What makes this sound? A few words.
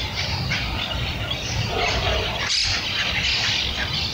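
bird flock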